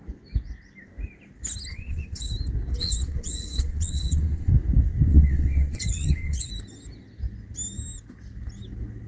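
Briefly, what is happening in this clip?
A vole squeaking in distress while a cat attacks it: about a dozen short, high-pitched squeaks in clusters.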